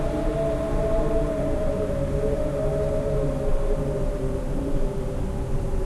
wind howl window, slow 08
Slow, howling wind from window (2008). Zoom H2 internal mics.
wind, howl, window